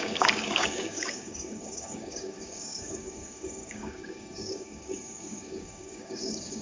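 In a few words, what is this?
lapwing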